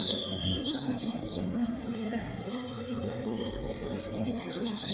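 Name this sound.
bird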